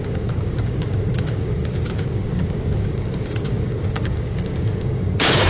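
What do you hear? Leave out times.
Quick tapping on a laptop keyboard.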